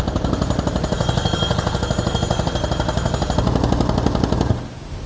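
Pneumatic jackhammer (air-powered road breaker) hammering rapidly into concrete, a fast, even chatter of blows. It starts just after the beginning and stops suddenly about four seconds in.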